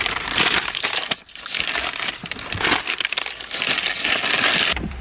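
Plastic bags and packaging rustling and crinkling as groceries are handled, in irregular bursts with a short lull about a second in.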